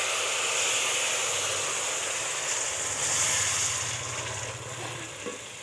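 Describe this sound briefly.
Water poured into a pan of hot frying semolina (sooji), hissing and sizzling loudly as it hits the hot pan and turns to steam.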